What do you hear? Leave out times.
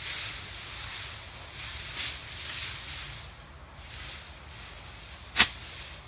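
Machete chopping through tall grass and weeds.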